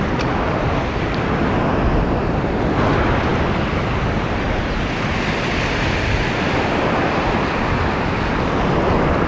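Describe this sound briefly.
Ocean surf breaking and washing in, a steady rush, with wind buffeting the microphone.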